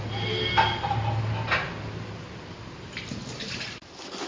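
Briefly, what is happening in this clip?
Aluminium pressure cooker being closed: a series of metal clanks and knocks of the lid going on.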